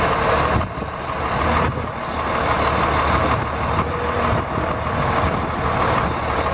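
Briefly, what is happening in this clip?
Caterpillar C12 inline-six diesel of a heavy crane truck idling steadily.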